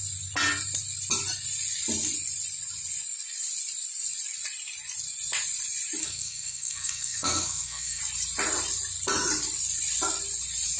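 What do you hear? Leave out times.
Steel ladle stirring cauliflower florets frying in oil in a metal wok.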